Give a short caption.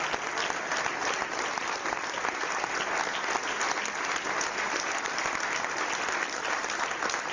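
Audience applauding: dense, steady clapping that holds at the same level throughout.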